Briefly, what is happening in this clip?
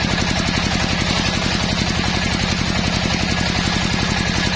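Engine-driven home-built circular saw bench running steadily while its large blade rips a hardwood plank lengthwise.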